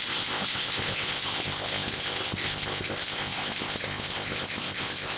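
Ice rattling rapidly inside a cocktail shaker as a cocktail is shaken hard, a dense, continuous clatter that stops abruptly near the end.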